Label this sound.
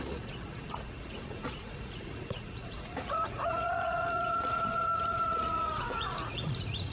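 rooster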